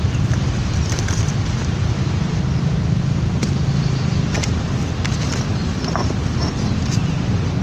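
Steady low outdoor rumble, like wind on the microphone or distant traffic, with a few faint ticks and one short faint chirp about six seconds in.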